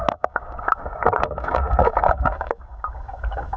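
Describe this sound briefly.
Muffled underwater water noise: sloshing and bubbling with many sharp clicks over a low rumble.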